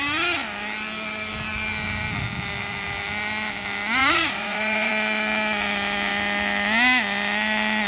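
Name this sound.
nitro RC engine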